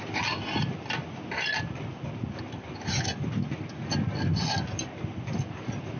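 A hand file scraping against steel spring wire held in a vise: several separate strokes at uneven intervals about a second apart.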